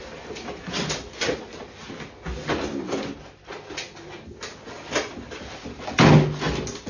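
Handling noise: a carrier bag rustling amid scattered small knocks and clicks, with one louder knock about six seconds in.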